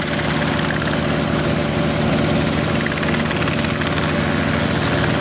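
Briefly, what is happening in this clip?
Robinson R44 helicopter hovering low: its six-cylinder Lycoming piston engine and rotor blades running steadily, with a fast, even beat.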